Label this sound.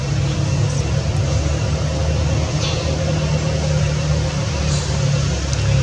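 engine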